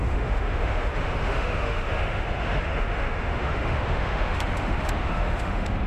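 A high-speed train crossing a railway viaduct, making a steady rushing noise that swells up just after the start and holds.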